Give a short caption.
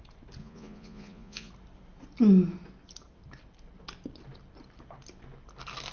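Close-up crunching bites and chewing of a crisp, pan-fried grilled cheese sandwich dipped in tomato soup, with small mouth clicks between.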